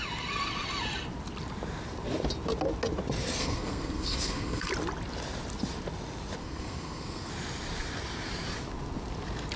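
Water splashing as a small hooked bream is drawn through the surface and scooped into a landing net, with a few sharp splashes and knocks about two and a half and four and a half seconds in.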